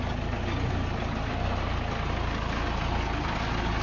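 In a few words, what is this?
jeep engine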